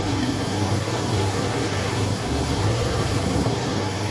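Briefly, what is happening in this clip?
Shoe finishing machine running steadily, its motor humming and its spinning wheels sanding the edge of a leather sole held against them.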